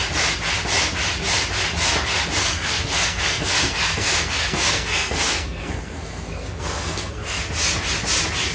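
Manual air pump inflating a vinyl inflatable kayak: rhythmic puffs of rushing air, about four a second, with a pause of about a second around five and a half seconds in.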